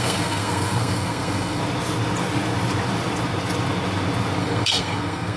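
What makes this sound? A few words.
cooking pot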